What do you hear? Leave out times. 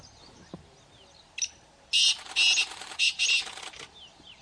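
Male black francolin giving its territorial call.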